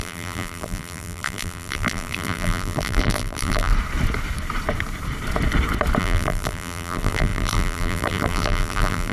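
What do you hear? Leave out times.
Mountain bike riding down a rough dirt trail: a steady rumble and rattle of the bike over the ground, with wind on the microphone and a series of sharp knocks as it hits bumps and roots.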